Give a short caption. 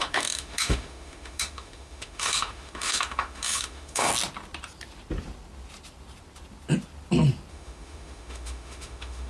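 Ratchet wrench clicking in short irregular bursts with a few metallic knocks, undoing the nut that holds the engine's dipstick tube.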